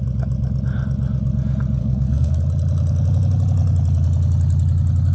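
Engine of a six-wheel-drive off-road vehicle running at a steady low speed, then throttling up about two seconds in and holding a higher, louder note as it pulls away.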